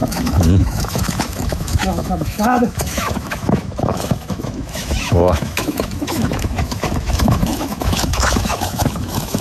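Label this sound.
horse hooves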